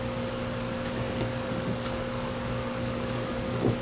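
Steady electrical hum with a few faint clicks of small metal parts as a vintage Beaver vending coin mechanism is reassembled by hand, and a short dull knock near the end.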